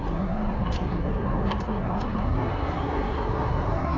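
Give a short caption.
Boat motor running with a steady low hum, water sloshing against the hull, and a few sharp clicks and knocks of handling on the boat.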